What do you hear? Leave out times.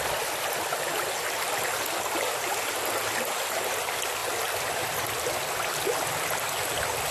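Shallow stream running over a stony bed: a steady rush and babble of water.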